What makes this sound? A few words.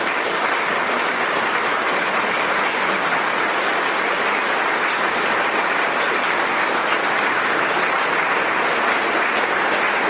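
audience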